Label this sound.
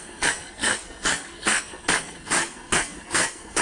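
air pump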